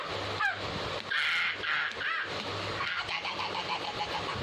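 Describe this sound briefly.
A toddler's short high-pitched squeals and shrieks in play, the first few sliding down in pitch.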